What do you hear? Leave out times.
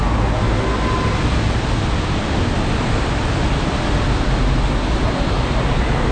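Steady city street ambience, mostly the low rumble of road traffic.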